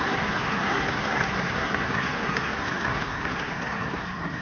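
A large audience applauding steadily, the applause fading away near the end.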